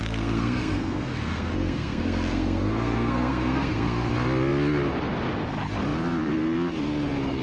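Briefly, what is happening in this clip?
Motocross dirt bike engine heard from the rider's position, revving up and down over and over as the throttle opens and closes.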